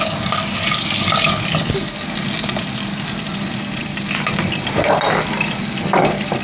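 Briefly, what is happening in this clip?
Curry leaves, mustard seeds and fenugreek sizzling steadily in hot sesame oil in a saucepan, with scattered clicks and a spoon scraping against the pan.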